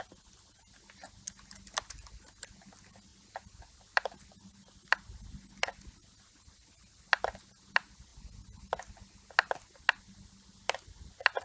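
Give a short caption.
Computer mouse clicking.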